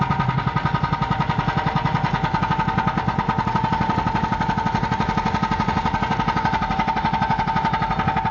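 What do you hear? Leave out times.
Hydraulic breaker hammer on a Cat backhoe loader pounding old concrete, a rapid, steady run of ringing blows.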